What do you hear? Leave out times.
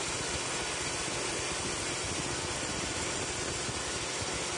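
Horizontal band sawmill running and sawing through a long beam of dry hardwood: a steady, dense mechanical whine and hiss of the blade in the wood, with no change in level.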